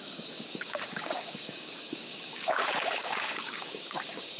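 A largemouth bass dropped back over the side of a kayak: a splash with sloshing about three seconds in, a few small drips or knocks before it. A steady high insect drone runs underneath.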